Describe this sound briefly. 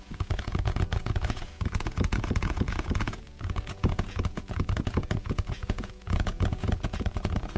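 Fingertips tapping rapidly on a cardboard shipping box: a fast, continuous patter of taps with a few brief pauses.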